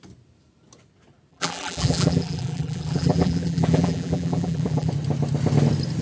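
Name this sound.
car engine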